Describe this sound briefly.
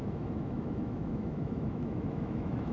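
Airbus A319 cabin noise on approach: a steady rush of airflow and jet engine hum heard from inside the cabin beside the wing-mounted engine, with a faint steady tone running through it.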